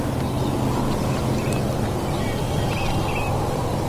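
Outdoor ambience: a steady low rushing noise with a few faint, short bird chirps.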